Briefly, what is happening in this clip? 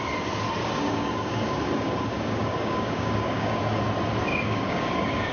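Ivolga electric multiple unit running past along the platform.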